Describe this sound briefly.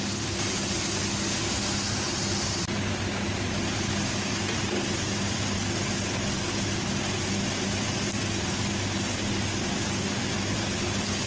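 Seblak broth with enoki mushrooms, meatballs and chillies boiling in a pan: a steady bubbling hiss.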